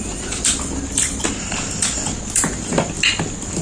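Eating green mussels by hand: a run of irregular sharp clicks and wet smacks from the shells being handled and pulled apart and from chewing, the loudest near the end.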